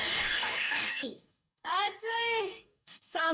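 A loud, harsh scream lasting under two seconds that cuts off abruptly. After a brief pause, a high-pitched woman's voice says two short words.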